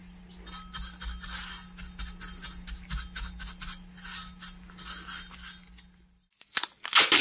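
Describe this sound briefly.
A stiff bristle brush scrubbing a wet cast-iron grinder part, over a low steady hum.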